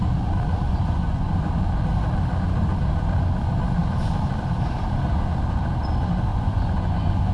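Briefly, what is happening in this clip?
Steady, loud drone of a warehouse store's ventilation and air-handling fans, low and even with a thin steady tone over it, and a few faint clicks.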